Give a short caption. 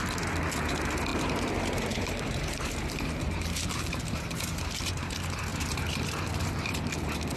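Footsteps and a dog's paws crunching and rustling over fallen leaves on pavement during a leashed walk, with many small crackles throughout.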